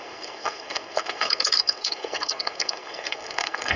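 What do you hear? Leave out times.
Light metallic clicks and clinks of an adjustable wrench on a small brass drip oiler as it is turned into the chain-guard housing of a milling machine's table feed. The clicks come in two scattered clusters.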